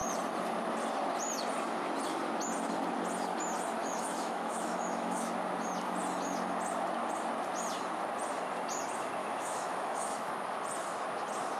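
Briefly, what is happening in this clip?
Steady hum of distant road traffic from an expressway.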